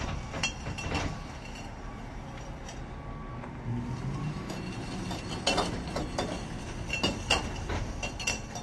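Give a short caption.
Stationary compactor running as it packs wood pallets into a roll-off container, a steady mechanical hum with occasional cracks of wood.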